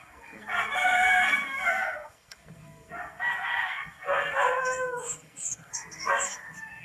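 A rooster crowing twice, each crow a long call, with a few short high bird chirps in between.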